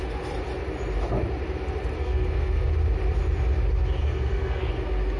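A steady low rumble, growing a little louder in the middle, with a faint steady hum above it.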